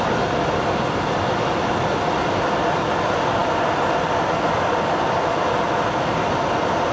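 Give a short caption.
Steady cabin noise inside an Airbus A320 in flight: the even rush of air and the engines' drone, with a couple of faint steady tones running through it.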